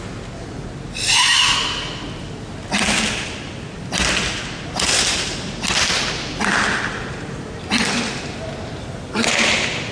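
Open-hand slaps on a bare-chested karateka's tensed body during a Sanchin shime test, which checks how firmly the stance and muscles are held: seven sharp smacks roughly a second apart, each ringing briefly in the hall. About one and a half seconds in, before the slaps, there is a short forceful hissing exhale.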